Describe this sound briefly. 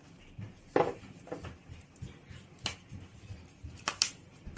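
Scattered light clicks and taps from spice shakers and jar lids being handled over a pan while seasoning raw chicken wings.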